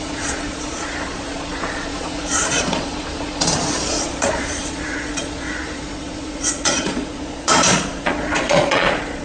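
A perforated steel skimmer scraping and clinking against a stainless-steel kadai as fried bread vadas are lifted out, over a faint sizzle of hot oil. The loudest scrapes come in a cluster about eight and nine seconds in.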